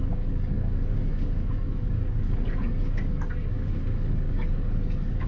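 Boat engine running with a steady low rumble and hum, with a few light scattered clicks over it.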